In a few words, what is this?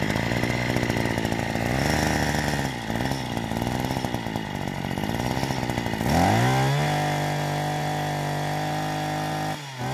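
brush cutter engine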